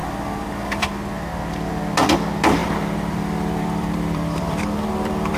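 An engine running steadily at an even pitch, with two sharp knocks about two seconds in, half a second apart.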